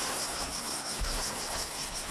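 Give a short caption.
Insects chirping in a rapid, even pulse, like crickets.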